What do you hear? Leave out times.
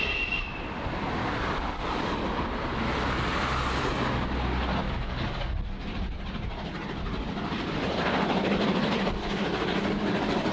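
Steam locomotive working a passenger train toward the listener.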